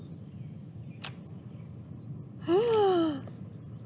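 A woman's short wordless vocal exclamation, a drawn-out "ohh" that falls in pitch, about three-quarters of the way in. It comes after a single sharp click about a second in.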